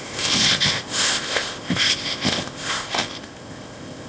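Irregular scraping, rustling and sharp knocks of hand work on earth and wood, such as digging and setting steps into a slope. The sounds stop about three and a half seconds in.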